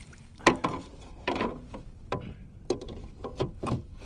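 Handling noise on a kayak: a plastic fish-measuring board and landing net knocking against the plastic hull, about six sharp knocks with the loudest less than a second in, and water splashing off the board as a redfish is landed.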